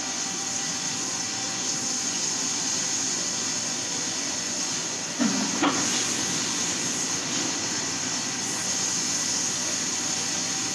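Hot air rework gun blowing steadily onto a motherboard's shorted MOSFETs with its heat turned up, heating them to desolder them, a steady airy hiss. A short knock about five and a half seconds in.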